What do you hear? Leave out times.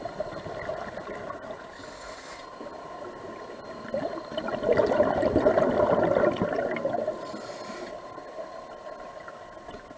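Scuba regulator breathing heard underwater.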